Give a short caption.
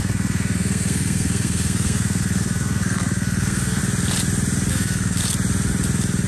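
Repeated sharp cuts of a hand sickle slicing through rice stalks, over the steady hum of a small engine-driven rice threshing machine running in the background.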